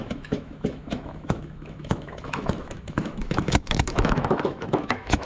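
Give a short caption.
Paintball markers firing in a stream of quick, irregular sharp pops, with knocks and clatter between them.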